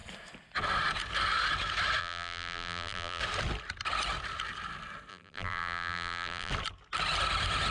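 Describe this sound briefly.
Radio-controlled buggy's motor and drivetrain whining under throttle as it drives over pavement, with rough tyre and road noise, heard from on board.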